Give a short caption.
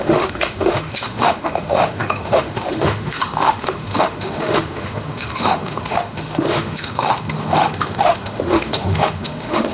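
Crunching and chewing of peeled garlic cloves: crisp bites and wet mouth sounds going on throughout.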